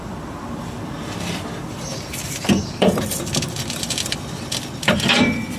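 Knocks and clinks of a Toyota Yaris rear shock absorber being handled and its lower bushing eye slid onto the threaded mounting bolt. A pair of knocks comes about two and a half seconds in and a cluster about two seconds later. The loudest, a sharp metallic clack near the end, rings briefly.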